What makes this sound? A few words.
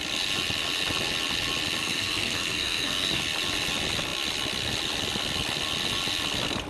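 bicycle freehub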